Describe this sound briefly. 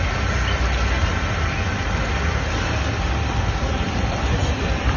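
Steady low rumble of a small wooden abra boat under way along a canal, its motor running, with wind on the microphone.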